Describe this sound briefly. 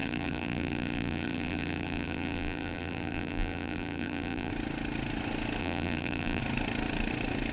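Honda ATV's single-cylinder engine running steadily at a constant trail speed, heard from the rider's helmet.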